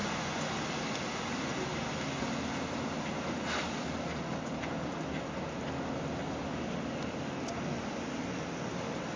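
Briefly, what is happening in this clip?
Double-decker buses and street traffic on a rain-wet road: a steady low engine hum under the hiss of tyres on wet tarmac.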